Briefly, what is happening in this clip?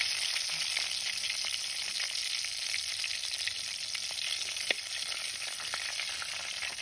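Green chillies with fennel and cumin seeds sizzling in hot oil in a clay pot, the sizzle slowly dying down.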